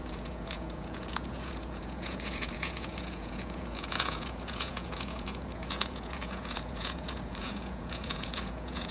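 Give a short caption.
Diamond box clasp on a gold link chain being worked open and shut by hand: irregular small metallic clicks as the tongue slides into and out of the box, with the chain links clinking.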